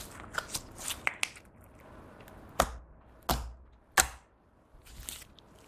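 Glossy pink slime being stretched and pressed by hand: a quick run of small sticky clicks and crackles, then three louder pops around the middle as the fingers press into and pull out of it.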